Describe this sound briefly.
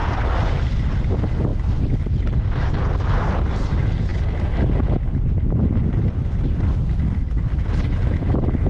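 Wind buffeting the microphone of a downhill skier.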